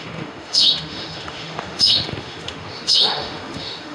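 A bird chirping repeatedly: three short, high calls, evenly spaced about a second apart.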